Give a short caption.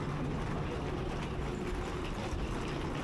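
Steady ambient noise of a busy covered railway station concourse: a constant low rumble and hum, with the scattered footsteps and rolling suitcase wheels of a crowd walking through.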